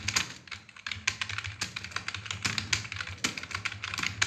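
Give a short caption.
Fast touch-typing on a ProDot computer keyboard.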